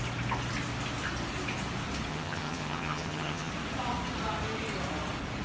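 Steady background noise with faint voices of people talking.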